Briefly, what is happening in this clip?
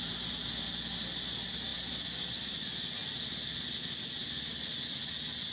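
Steady, unbroken drone of insects, high-pitched, with a faint low hum underneath.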